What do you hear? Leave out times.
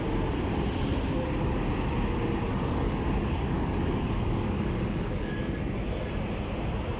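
Steady outdoor din of a crowd and vehicles: distant voices mixed into a constant rumble, with no single sound standing out.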